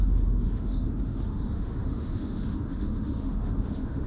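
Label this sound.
songbird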